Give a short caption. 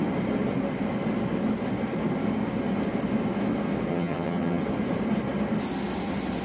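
CNC vertical lathe turning the outer diameter of a large steel disc: a steady, loud cutting noise over the machine's low hum, with scattered ticks.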